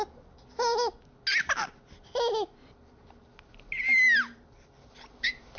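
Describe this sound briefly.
High-pitched baby-like cooing and giggling in short separate calls.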